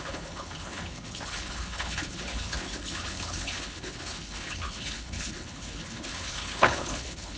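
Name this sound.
frying food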